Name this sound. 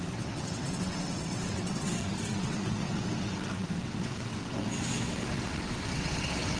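truck engine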